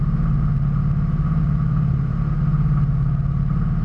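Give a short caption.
Railroad speeder's engine idling with the car at a standstill: a loud, steady low drone.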